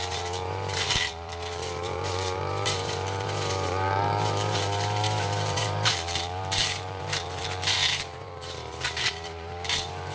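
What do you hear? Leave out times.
Backpack brush cutter engine running at high revs, its speed wavering under load as the blade cuts through dense brush and woody saplings, with frequent sharp hits from stems striking the blade.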